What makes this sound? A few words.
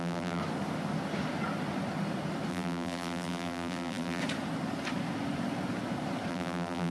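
rumble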